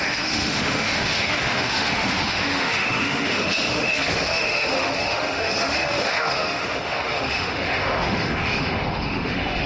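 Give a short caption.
Home-made gas turbine jet engine on a mobility scooter running.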